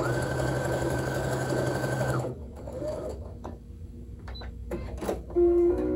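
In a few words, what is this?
sewing machine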